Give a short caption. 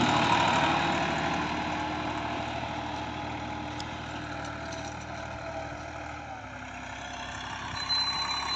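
Massey Ferguson 260 tractor's diesel engine running under load as it pulls an implement through the soil.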